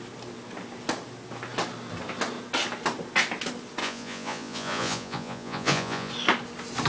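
Irregular light clicks and taps of a louvered closet door being handled, ending in a louder clatter near the end as the door is pulled open.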